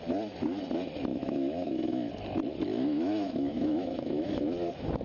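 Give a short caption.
Beta 300 two-stroke enduro motorcycle engine revving hard up and down with the throttle.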